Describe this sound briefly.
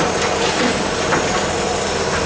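Steady workshop machinery noise, a constant hum and hiss, with scattered metal knocks and taps.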